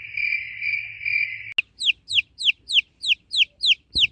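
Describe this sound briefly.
Baby chicks peeping.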